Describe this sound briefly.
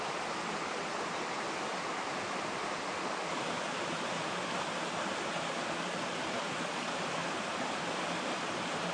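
A small waterfall and rapids on the Petawawa River, water rushing steadily over rocks. The rush grows louder in a few sudden steps.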